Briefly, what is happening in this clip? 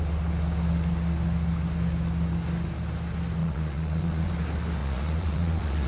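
Steady low drone of a ferry's engines running, a deep hum with a higher hum that briefly drops out now and then, over a constant hiss.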